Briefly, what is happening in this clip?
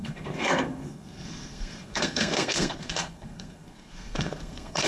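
Handling noise from work on furnace wiring and small parts: rustling, clicks and light knocks in scattered clusters with short quiet gaps.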